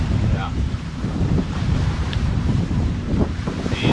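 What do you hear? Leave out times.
Wind buffeting the microphone outdoors.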